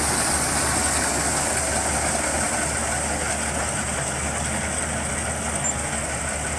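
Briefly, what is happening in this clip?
Maxxi Bimo 102L rice combine harvester running steadily while cutting and threshing ripe rice, its engine and threshing mechanism making a continuous mechanical drone.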